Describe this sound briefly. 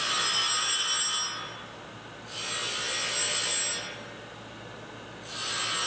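A diamond dresser truing a newly mounted surface-grinder wheel.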